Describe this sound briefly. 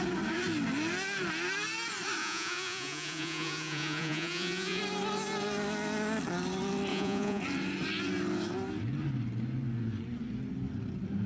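Engines of two off-road racing buggies revving hard, their pitch repeatedly climbing and dropping as they accelerate, shift and brake.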